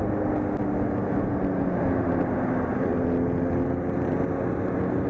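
Motorcycle engine running steadily under way in traffic, heard from on board the bike, its pitch dipping slightly and then climbing again. Wind and road noise run underneath.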